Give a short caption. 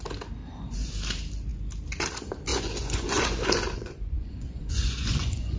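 Scraps of cut paper rustling and crinkling in a series of short bursts as they are handled and dropped into a plastic bottle lined with filter paper.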